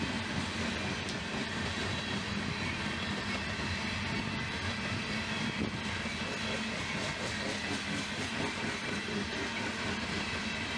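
Freight train of coal hopper cars rolling past on the rails: a steady rolling rumble of wheels on track, with one sharper knock about five and a half seconds in.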